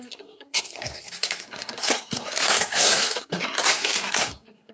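Utility knife cutting along packing tape, then brown kraft paper being ripped and crumpled off a large box in a run of crackling tears, densest about halfway through.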